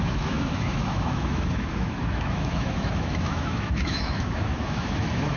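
Outdoor ballpark ambience, a steady low rumble, with one sharp knock about three and a half seconds in.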